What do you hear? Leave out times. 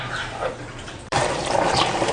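A knife chops green beans on a wooden cutting board in short, quick strikes.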